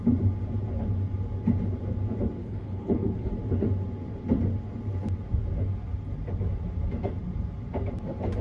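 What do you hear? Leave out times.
The Sunrise Izumo 285 series electric sleeper train running along the line, heard from inside a compartment.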